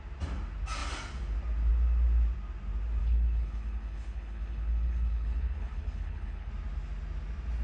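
Low rumble of heavy diesel machinery, a large container forklift and a container truck, running, with a short hiss of released air about half a second in.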